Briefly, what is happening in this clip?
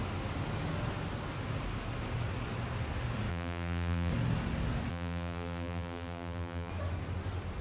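Busy city street ambience: a steady low rumble of road traffic and buses, with the voices of a crowd of pedestrians mixed in.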